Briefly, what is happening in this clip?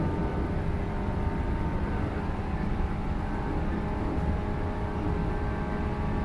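Running sound inside a JR 107 series resistance-controlled electric multiple unit under way: a low rumble of wheels on rail under a steady traction motor and gear whine. The whine climbs slowly in pitch as the train gathers a little speed.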